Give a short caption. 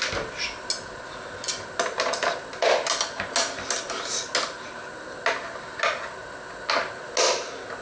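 Irregular clicks and clinks of metal mixer attachments being handled and fitted into an electric hand mixer.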